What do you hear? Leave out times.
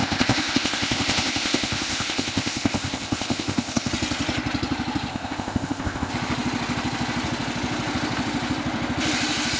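Homemade engine-driven circular saw running steadily while its blade rips a trembesi (rain tree) log lengthwise into boards.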